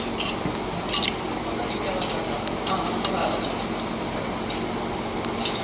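A steady mechanical hum with a few short, sharp metallic clicks and clinks scattered through it.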